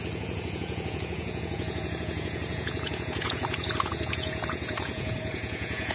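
A steady low engine drone runs throughout, with a few small splashes and clicks of shallow muddy water about three and a half to four and a half seconds in.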